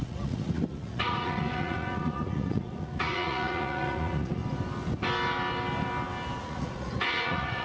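Church bell in a cathedral bell tower tolling: four single strikes about two seconds apart, each ringing on and fading, over a steady low outdoor rumble.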